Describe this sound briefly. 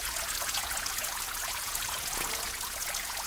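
Steady trickle and splash of running water.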